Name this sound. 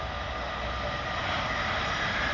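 railroad crossing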